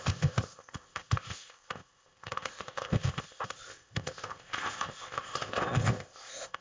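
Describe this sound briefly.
Computer keyboard typing and handling noise close to the microphone: spells of rapid clicks and rustling, broken by short pauses.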